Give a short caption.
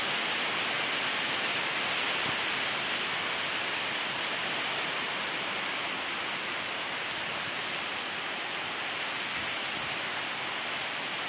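Heavy rain pouring down steadily in a downpour.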